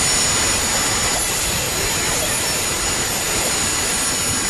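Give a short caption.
Table saw running steadily with a high whine as jarrah and karri hardwood boards are ripped into strips.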